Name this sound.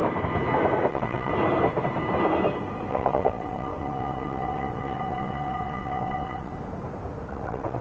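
level crossing bell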